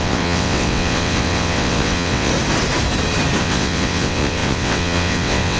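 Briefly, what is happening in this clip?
CSX freight train of open-top hopper cars rolling steadily past at trackside: the continuous noise of steel wheels on the rails and the passing cars.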